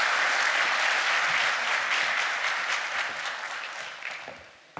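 Audience applauding, the clapping dying away over the last second or so, with one sharp knock just before it ends.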